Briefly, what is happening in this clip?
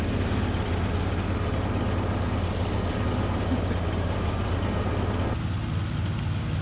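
Wood chipper's engine running steadily at a constant speed while it warms up.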